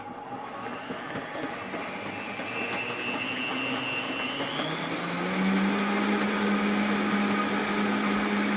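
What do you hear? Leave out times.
Vitamix blender motor running a milkshake.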